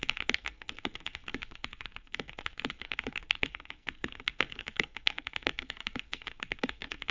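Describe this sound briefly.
Continuous typing on a KBD67 Lite R1 mechanical keyboard with a polycarbonate plate, linear Gateron Black Ink V2 switches that are filmed and lubed with Krytox 205g0, and dye-sub keycaps. The key strikes come in a dense, steady stream.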